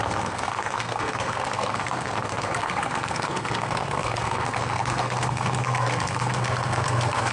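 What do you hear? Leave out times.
Many horses' hooves clip-clopping on an asphalt road as a group of riders passes, a dense run of overlapping hoof strikes.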